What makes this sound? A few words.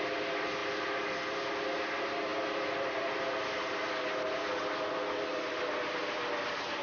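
steam whistle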